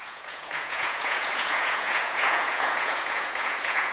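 Congregation applauding, the clapping building up over about the first second and then holding steady.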